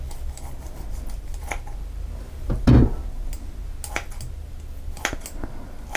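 Kitchen shears snipping cooked chicken and fish into a bowl: a scatter of short, sharp clicks, the loudest about three seconds in.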